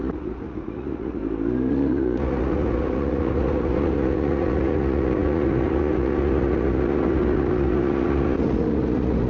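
Kawasaki Z900's inline-four engine pulling away, its pitch climbing about one and a half seconds in and then holding steady, with a drop in pitch near the end as it shifts up a gear. A steady rush of wind and road noise runs underneath.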